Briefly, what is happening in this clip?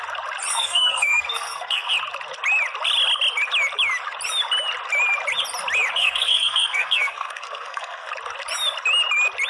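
Orange-headed thrush (anis merah) singing in bouts of quick, varied high phrases.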